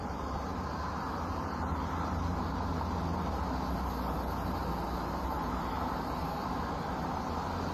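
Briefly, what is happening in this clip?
Recorded city street ambience.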